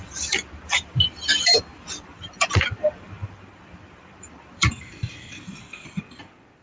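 A string of irregular sharp clicks and taps close to the microphone, the two loudest about three and five seconds in.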